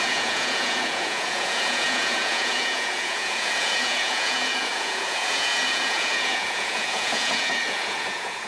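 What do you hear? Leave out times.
Passenger coaches of an electric-hauled intercity express rolling past as the train pulls away: a steady rumble of wheels on rail with a high, steady ringing over it. It swells and eases as each coach goes by.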